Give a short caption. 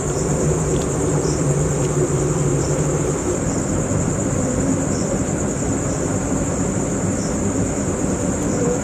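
Crickets chirping in one steady, high-pitched trill that never breaks.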